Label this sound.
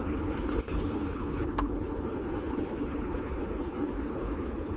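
jet airliner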